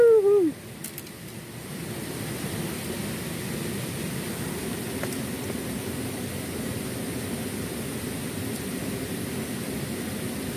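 Steady rush of flowing stream water. A man's short voiced exclamation rises and falls at the very start.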